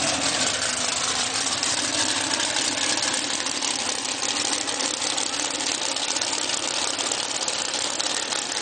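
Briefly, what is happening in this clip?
Two drag-racing cars' engines running at the starting line.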